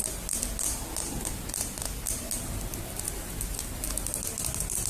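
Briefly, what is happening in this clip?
Fingernails tapping and crinkling on a shiny teal stick, a soft, quick run of small sharp clicks.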